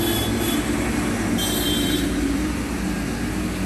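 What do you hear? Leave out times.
Road traffic.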